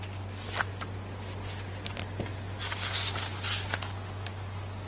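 Short rustles and scrapes of paper as a notebook is handled, the loudest about three to four seconds in, over a steady low hum.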